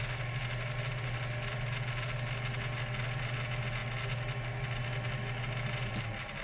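Lathe of a 1998 Shoptask XMTC Gold lathe-mill combo running steadily while a parting tool cuts a bronze piston off the bar stock. Near the end the motor is switched off and the hum stops.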